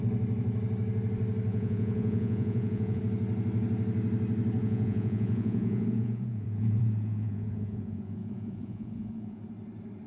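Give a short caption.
GMC Sierra pickup's engine pulling steadily at low revs in four-wheel-drive low range and first gear, with the wheels turning slowly to crawl the truck out of soft sand.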